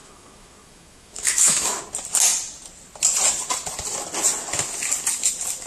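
Plastic film and paper wrapping crinkling and rustling as they are handled and peeled from a freshly moulded composite glider wing. There are sharp crackles between about one and two seconds in, then a steadier run of small crinkles.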